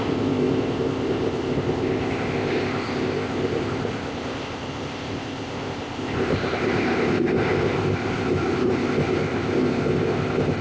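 Amada Vipros 358 King turret punch press running through a sheet-metal job, a dense, steady mechanical clatter. About five and a half seconds in it gets louder and brighter, with a single sharp knock a second later.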